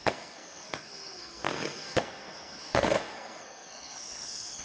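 Fireworks display: aerial shells bursting with about five sharp bangs, the loudest about three seconds in. High whistles glide down in pitch near the start and again near the end.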